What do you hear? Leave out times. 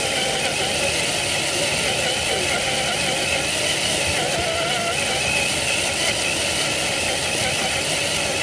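Traxxas TRX-4 RC crawler's electric motor and gearbox whining as the truck drives, the pitch wavering up and down with the throttle.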